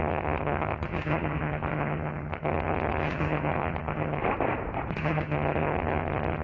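Aerial fireworks display in full barrage: many shells bursting in quick succession, overlapping into a steady, continuous din with crackling.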